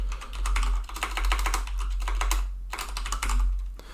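Typing on a computer keyboard: a rapid run of key clicks, with a brief pause a little before the end.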